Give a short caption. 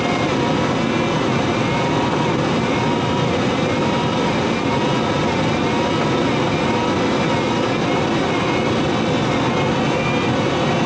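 Steady rush of air past the canopy of a Schleicher ASW-15b glider in flight, heard from inside the cockpit, with no engine. A faint tone wavers slowly up and down in pitch underneath.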